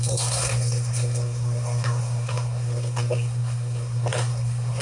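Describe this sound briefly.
Chewing of sweet potato fries close to the microphone: scattered soft mouth clicks and smacks, a few sharper, over a steady low hum.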